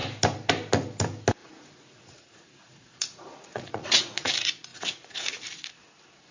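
Stone pestle pounding garlic, ginger and green chillies in a stone mortar, about three dull strikes a second for the first second and a half. After a pause, a steel spoon scrapes and clinks against the stone as the crushed paste is scooped out.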